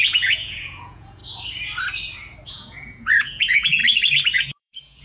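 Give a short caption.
Red-whiskered bulbul singing.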